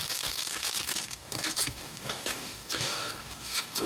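Foil Pokémon booster pack wrapper crinkling and tearing as it is opened, densest in the first second, then fainter rustling with a few clicks.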